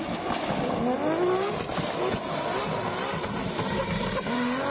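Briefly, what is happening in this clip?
A drift car sliding sideways under power: the engine revs up and falls back over and over, with tyres squealing and skidding on the asphalt.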